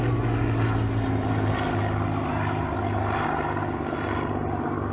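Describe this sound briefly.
Supermarine Spitfire's piston engine droning as it flies past.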